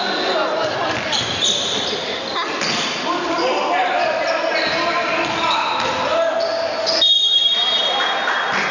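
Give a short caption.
Sounds of an indoor basketball game in an echoing sports hall: players and people courtside calling out, and the ball bouncing on the court.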